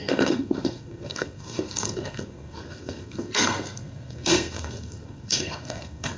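A person chewing a mouthful of chatpate, a spicy puffed-rice snack, with irregular crisp crunches. The loudest crunches come about three, four and five seconds in.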